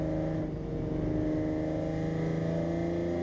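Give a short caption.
BMW 325i straight-six engine heard from inside the cabin at full track pace.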